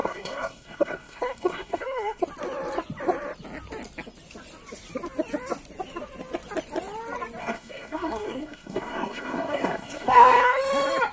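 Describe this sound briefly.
Brahma chickens clucking while they feed.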